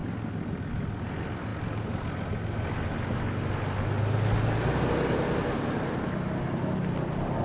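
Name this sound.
4WD vehicle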